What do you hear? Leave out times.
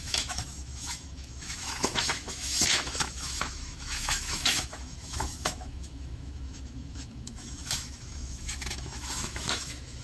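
Pages of a textbook being flipped through by hand: soft paper rustling broken by sharp flicks and snaps as individual pages turn over.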